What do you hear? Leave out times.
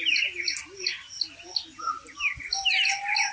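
Birds chirping and calling in quick, varied bursts over a regular run of short high ticks.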